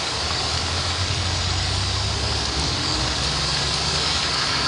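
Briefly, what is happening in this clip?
City traffic on a wet, slushy road.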